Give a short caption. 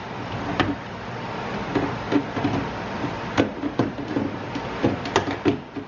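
A BMW E90 rear door lock actuator and latch assembly being worked by hand back into the door shell. Its plastic housing gives irregular knocks, clicks and rattles against the door's inner panel, over a steady low hum.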